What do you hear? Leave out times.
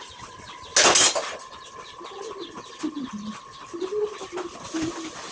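A dove cooing repeatedly in short, low coos.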